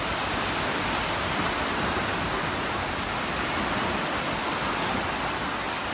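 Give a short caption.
Steady rush of surf breaking and washing up a shallow sandy beach.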